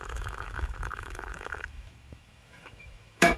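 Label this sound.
pouring water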